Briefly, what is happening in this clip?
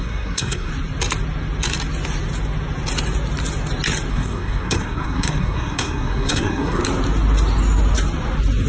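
Hand hoe with a wooden handle chopping into garden soil.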